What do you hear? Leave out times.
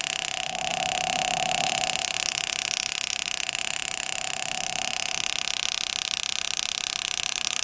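Power-assisted engraving handpiece humming in on-off spells as a graver cuts fine lines into a nickel.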